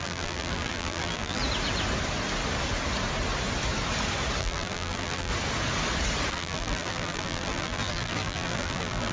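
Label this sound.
floodwater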